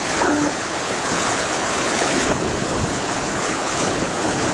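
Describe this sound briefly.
Steady rush of foaming white water churned up by a Swan 45 sailing yacht planing at high speed, with wind buffeting the microphone.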